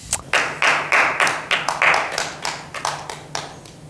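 Slow, sparse clapping by a single pair of hands, about three claps a second, growing weaker and petering out.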